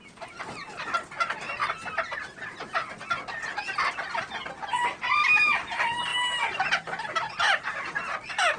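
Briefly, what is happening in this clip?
A coop full of chickens clucking and calling in short, scattered bursts.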